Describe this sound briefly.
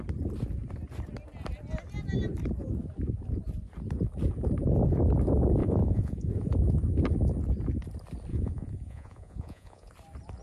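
Irregular footsteps and scuffs on a rough hillside path.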